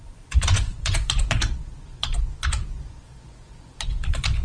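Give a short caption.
Typing on a computer keyboard: quick keystroke clicks in three short runs with brief pauses between them.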